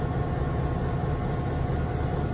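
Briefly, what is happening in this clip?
Diesel passenger train hauled by Boston and Maine-painted EMD F7 locomotives creeping past at walking pace.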